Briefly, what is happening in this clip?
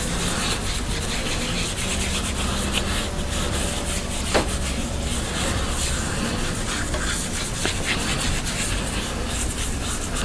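Wool dauber rubbing leather dye onto a leather sling piece: a soft, scratchy rubbing of many short, uneven strokes, with the leather handled between them.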